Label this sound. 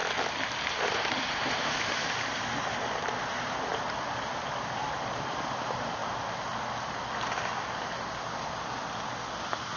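ambient noise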